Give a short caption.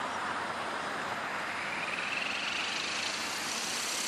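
Electric RC helicopter spooling up.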